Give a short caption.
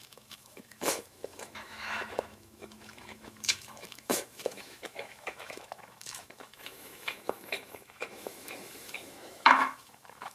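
Close-miked chewing and wet mouth sounds of someone eating soy sauce egg rice, with sharp clicks and the spoon scraping and tapping on the pan between mouthfuls.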